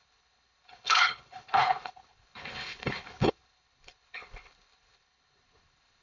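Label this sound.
utensil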